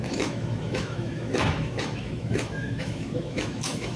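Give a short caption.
Close-up chewing of raw cucumber.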